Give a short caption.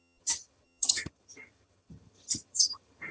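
A few faint, scattered clicks from a computer mouse and keyboard being worked, mixed with faint murmurs, heard through a video-call connection.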